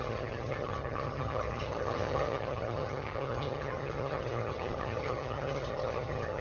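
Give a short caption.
Broth with noodles boiling steadily in a Crockpot Express multicooker pot on its simmer setting, with a few light clicks of metal tongs.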